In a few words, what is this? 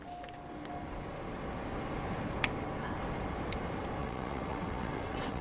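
lighter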